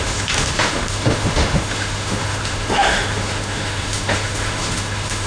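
Battered chicken pieces frying in hot oil in a frying pan, the oil crackling and popping irregularly.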